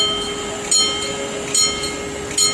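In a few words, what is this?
train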